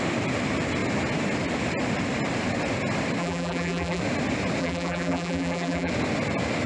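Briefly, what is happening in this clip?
Mrežnica river water rushing steadily over a low cascade across the river.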